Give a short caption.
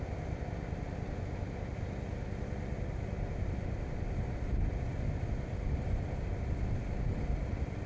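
Motorcycle engine idling steadily while stopped.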